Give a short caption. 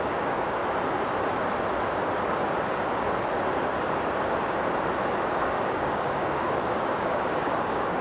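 Floodwater rushing fast across a flooded road and spilling over its edge: a steady, even rush of water.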